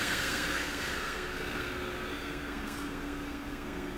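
A long audible exhale, a breathy hiss that fades out over about two seconds, part of slow deep breathing while holding a stretch. A faint steady hum lies underneath.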